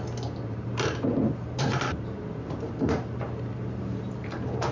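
Small steel screws and metal parts clinking and tapping against a cast aluminium tooling plate and steel linear rails as the rail screws are set in by hand: five or six short clinks, the loudest about three seconds in.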